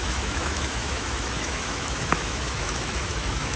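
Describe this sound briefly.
Steady rain falling on forest leaves, with a few single drops ticking close by.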